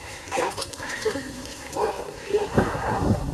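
Two dogs play-fighting and making short vocal noises, loudest about two and a half seconds in.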